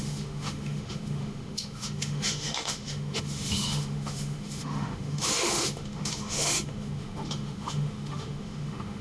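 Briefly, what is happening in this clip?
Close-up eating sounds: wet chewing and mouth clicks while eating rice and curry by hand, with fingers squishing rice into the gravy, over a steady low hum.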